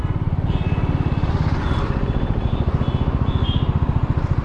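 Motorcycle engine running steadily under way, with short high-pitched tones sounding a few times over it.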